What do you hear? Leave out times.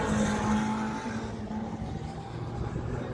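Turbocharged Honda Civic's engine revved up and down several times at the drag-strip start line.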